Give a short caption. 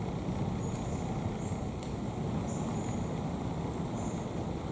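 Woodland ambience.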